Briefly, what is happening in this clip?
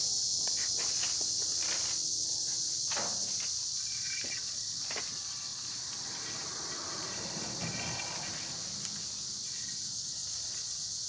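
Insect chorus: a steady, high-pitched drone, with faint scattered clicks beneath it.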